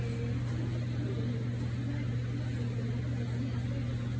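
Steady low drone of running machinery, a strong even hum that does not change in pitch or level, with a couple of faint ticks near the end.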